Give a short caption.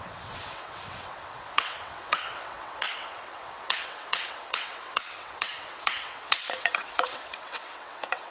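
A knife being batoned down through an upright piece of wood to split it for kindling.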